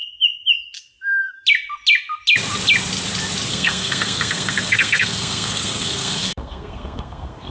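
Birds chirping: a string of short whistled chirps and notes, then a quick run of rapid rising trill notes over a steady background hiss that drops away near the end.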